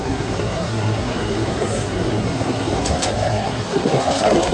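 Shallow stream of running water flowing over rocks and pebbles, with a few light splashes of bare feet stepping into it, about three seconds in and again near the end.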